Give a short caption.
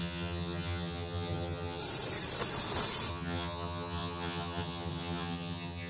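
Russell's viper hissing in long drawn-out breaths, each hiss breaking off and starting again several times.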